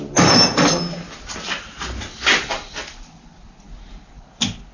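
Small metal bicycle parts and tools being handled on a workbench: a loud metallic clatter with a brief ring about half a second in, a few softer knocks, then two short sharp clicks near the end.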